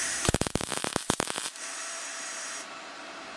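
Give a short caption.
Gas-shielded MIG welder arc crackling as 2.5-inch exhaust tubing is welded to a truck exhaust manifold.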